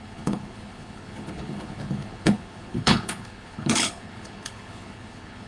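A handful of sharp clicks and light clatters of small hard parts and a tool handled on a work mat, bunched in the middle. The last and longest clatter, about four seconds in, comes as the glass back cover of a Huawei P8 Lite 2017 is laid onto the phone's frame.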